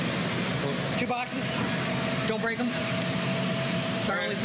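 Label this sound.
speech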